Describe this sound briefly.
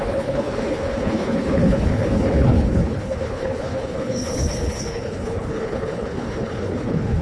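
Motorcycle running at road speed in city traffic.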